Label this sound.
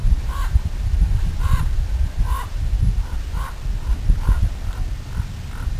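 bird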